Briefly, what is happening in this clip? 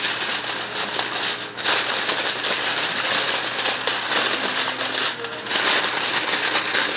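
Aluminium foil crinkling and crackling as it is folded and pressed by hand around a packet of stuffing. The crackle goes on almost without a break, with a few short pauses.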